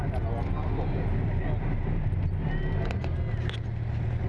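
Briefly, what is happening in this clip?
Tuk-tuk engine running steadily while under way.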